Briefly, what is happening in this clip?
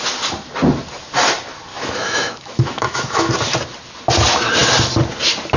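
Scraping and rubbing of hand work on a wall socket, a screwdriver driving the faceplate's fixing screws.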